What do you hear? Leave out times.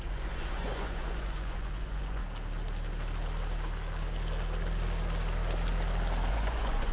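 Quad bike on big low-pressure tyres wading through shallow bog water: its engine runs steadily under the rush and splash of water thrown up by the wheels, growing louder as it comes closer.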